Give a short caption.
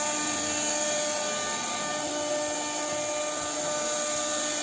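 CNC wood router's spindle running and carving wood: a steady whine made of several steady tones.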